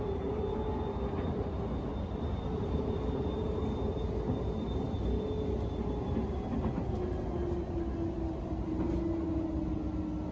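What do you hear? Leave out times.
DFW Skylink people-mover train (Bombardier Innovia APM 200) running, heard from inside the car: a steady running noise with an electric motor whine that slowly falls in pitch.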